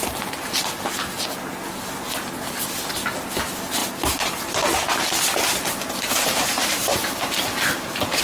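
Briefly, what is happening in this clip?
A pit bull puppy and a miniature dachshund play-fighting on a wooden floor: claws clicking and scrabbling on the boards and bodies scuffling, in irregular flurries of sharp clicks.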